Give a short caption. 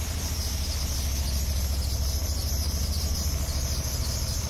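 Rainy city street ambience.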